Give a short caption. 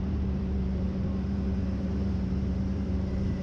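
Diesel engine of a Tigercat T234B knuckleboom log loader running steadily, heard from inside the operator's cab as a constant loud drone with a steady hum.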